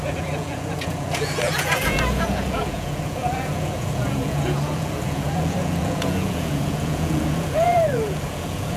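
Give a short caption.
Jeep Wrangler's engine running steadily.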